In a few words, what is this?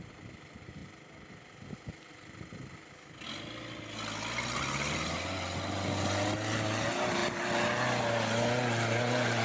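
vehicle engine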